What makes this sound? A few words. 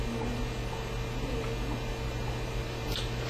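room tone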